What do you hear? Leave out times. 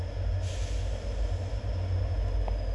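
Diesel freight locomotive approaching slowly, a deep steady engine rumble that grows gradually louder.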